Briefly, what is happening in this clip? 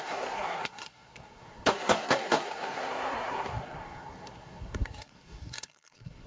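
Handgun fire during the F.A.S.T. drill.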